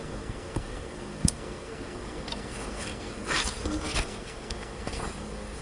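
Two light clicks as a gel pen is put down, then the paper pages of a small hardback book rustling as they are leafed through and turned, the rustling bunched together about halfway through.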